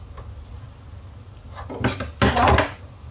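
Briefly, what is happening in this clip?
Kitchen knife cutting through raw lamb liver onto a plastic cutting board.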